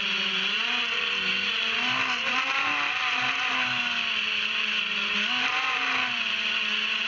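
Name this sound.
racing drone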